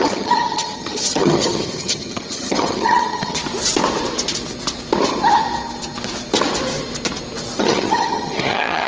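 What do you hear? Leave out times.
Tennis rally on an indoor hard court: repeated sharp racket-on-ball hits and footfalls, with short squeaks between them.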